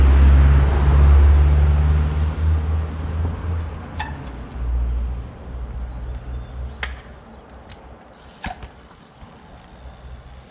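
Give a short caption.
A motor vehicle passing on the road.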